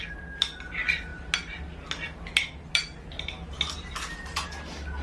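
Spoons and forks clinking against plates and bowls as people eat, in irregular sharp clinks, some ringing briefly.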